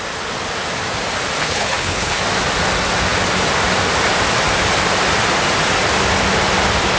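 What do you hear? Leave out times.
Fast mountain stream rushing and splashing over rocks, a steady, loud hiss of water.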